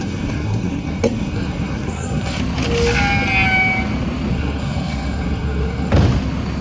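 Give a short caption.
Automated side-loader recycling truck's engine running steadily at low speed, with scattered sharp knocks and clicks.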